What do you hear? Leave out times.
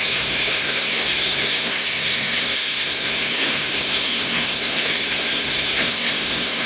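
LNER A4 Pacific steam locomotive standing with steam hissing steadily from its boiler, typical of blowing off at the safety valves.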